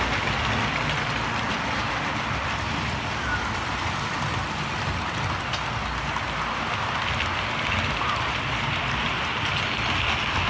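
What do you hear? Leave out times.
Model railway trains running on the track.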